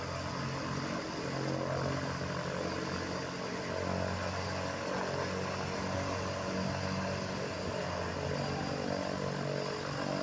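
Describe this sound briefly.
Thrush 510P agricultural plane's turboprop running on the ground at idle and taxi power.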